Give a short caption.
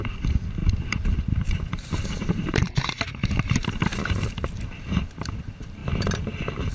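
Suzuki sport bike at speed, heavy wind rush over its engine.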